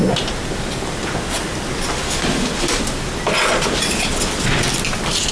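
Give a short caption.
Paper and bamboo of a hand-made uchiwa fan rustling and scraping under a craftsman's hands as he works on it, in a few short bursts with light clicks.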